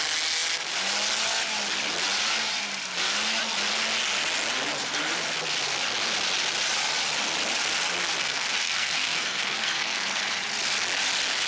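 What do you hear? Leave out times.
Several four-cylinder compact cars' engines revving hard together, loud and continuous, their pitches rising and falling over one another as the cars push and spin their wheels in the dirt.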